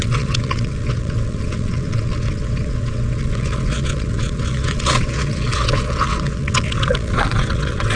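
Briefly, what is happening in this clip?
A person chewing and biting into a cheeseburger, with wet mouth sounds and the crinkle of its paper wrapper, over a steady low hum.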